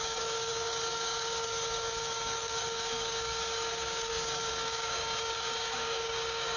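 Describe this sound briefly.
Small electric motor and gearbox of an RC cement mixer truck turning its drum: a steady whine at an even pitch.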